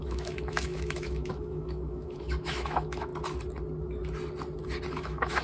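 Pages of a large picture book being opened and turned by hand: scattered papery rustles and light taps, over a steady low hum.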